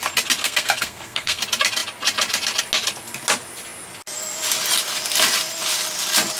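Chef's knife chopping diced onion on a plastic cutting board: a quick run of sharp taps. After an abrupt cut about three and a half seconds in, softer, irregular knocks as spinach leaves are handled and cut on the board.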